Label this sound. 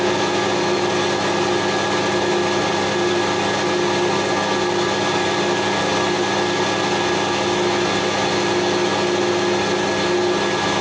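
lathe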